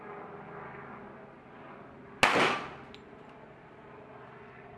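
A single shot from a Glock 21 pistol firing a 230-grain .45 ACP handload: one sharp, very loud report about two seconds in that dies away within half a second, followed by two faint ticks.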